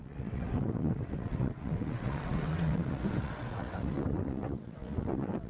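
Wind buffeting the camera's microphone outdoors: a deep, uneven rushing noise that swells and dips.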